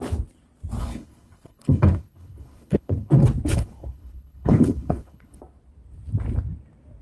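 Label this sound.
footsteps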